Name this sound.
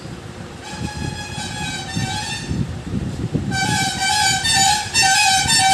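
vehicle horn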